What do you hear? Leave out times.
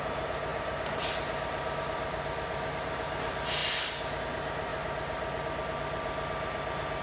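A diesel High Speed Train's Class 43 power car idling with a steady hum.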